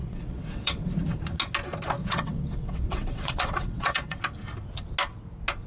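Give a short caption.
Irregular sharp clicks, clinks and scrapes of hands and tools working the plastic fender liner and fasteners inside a car's front wheel well, to get at the battery behind it.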